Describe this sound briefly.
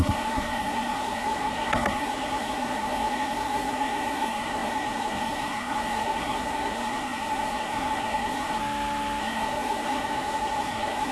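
Steady machine hum made of several held tones over a faint hiss.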